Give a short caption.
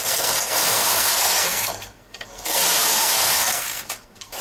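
Knitting machine carriage pushed across the needle bed, knitting rows of plain stockinette.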